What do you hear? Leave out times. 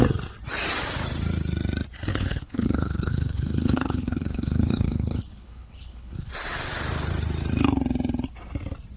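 Big cat roaring and growling in long, loud calls with short breaks between them.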